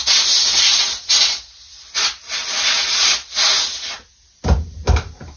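Several short hissing blasts of compressed air from an air-compressor blow gun, blowing out small carburettor parts, the last ending about four seconds in. A few light knocks follow near the end.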